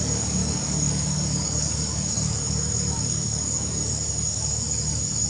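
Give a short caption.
A steady low engine hum, with a constant high-pitched drone above it.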